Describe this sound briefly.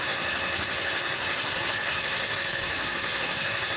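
A body-straightening rig's pump runs loudly with a fast, steady chatter as it pulls out the crumpled rear of a car body.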